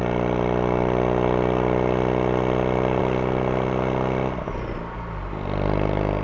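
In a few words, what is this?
car exhaust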